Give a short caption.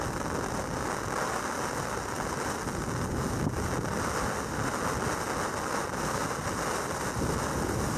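Storm wind blowing hard and steadily.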